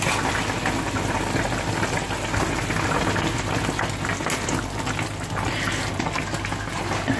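Broth boiling in a frying pan on the stove: faint bubbling with scattered small pops.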